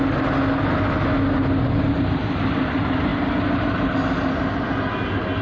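Street traffic: a vehicle passing, swelling in the first couple of seconds and easing off, over a steady low hum.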